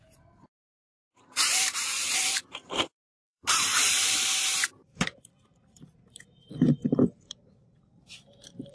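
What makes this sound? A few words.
power drill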